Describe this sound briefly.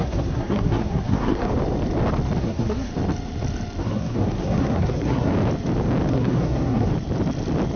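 Onboard an 800 W electric scooter: wind buffeting the microphone and the tyres rumbling over block paving, with a thin motor whine rising slightly in pitch.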